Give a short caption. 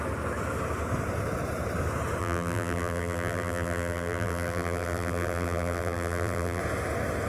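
Tractor-driven chickpea thresher running steadily as chickpea plants are fed into it, a dense, continuous mechanical din with the tractor engine underneath.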